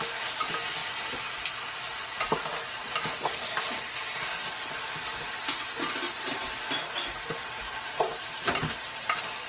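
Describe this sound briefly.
Pre-boiled goat meat sizzling in hot oil in a stainless steel pot, sautéed with onion, ginger and garlic, while a spatula stirs it with frequent scrapes and knocks against the pot.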